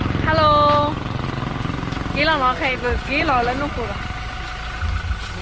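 People's voices calling out and talking over a steady low rumble, after an abrupt cut just after the start.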